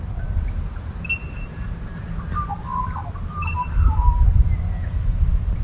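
Birds calling: short whistled notes, with a quick run of warbling notes in the middle, over a low rumble that grows louder about three and a half seconds in.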